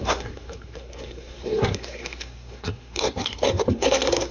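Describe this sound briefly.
Leather Timberland boots rubbed hard against each other, one boot's toe and sole edge scraping back and forth over the other's worn-through toe: a rough rasping scrape of quick strokes in bouts with short pauses.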